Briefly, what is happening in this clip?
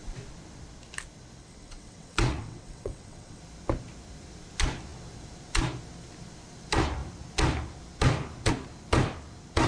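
Cleaver chopping through a fish head on a thick wooden chopping block. A few light knife clicks come first.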